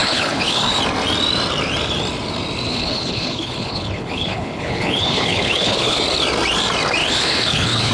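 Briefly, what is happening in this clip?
Electric motor and gears of a Tamiya TT-01E drift RC car whining, rising and falling in pitch again and again as the throttle is worked, over a hiss of the tyres sliding on asphalt, with brief lulls where it drops off.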